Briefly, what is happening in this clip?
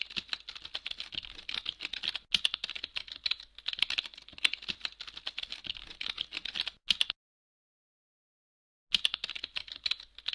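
Fast computer-keyboard typing.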